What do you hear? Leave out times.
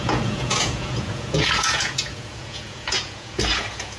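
Metal serving utensils scraping and clinking against a stainless steel pan as spaghetti with mussels is tossed and mixed.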